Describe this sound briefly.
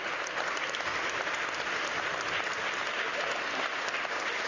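Audience applause, a dense and even clapping that keeps up at a steady level the whole time.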